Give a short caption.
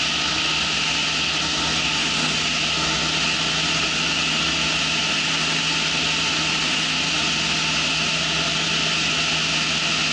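Ultralight trike's engine and propeller running at a steady cruise: a continuous, unchanging drone with a strong hiss over it.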